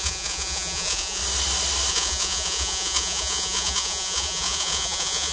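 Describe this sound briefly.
Electric drill spinning a wire brush that drives a loop of Abranet abrasive cloth round a stainless steel exhaust pipe, sanding down the welds.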